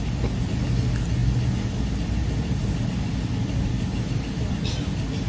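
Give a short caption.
Steady low rumble of background noise in a large indoor hall.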